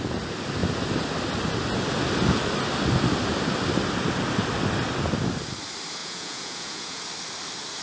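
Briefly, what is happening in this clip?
Rushing water of mountain waterfalls and a rocky stream cascading over boulders, a loud steady roar.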